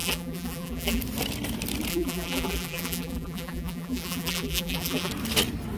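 Close crinkling and rustling with many scattered small clicks, over a steady low hum.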